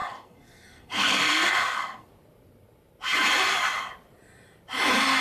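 A woman breathing hard through an open mouth as a deliberate breathing exercise: four loud, breathy breaths of about a second each, evenly spaced, with a faint touch of voice in some of them.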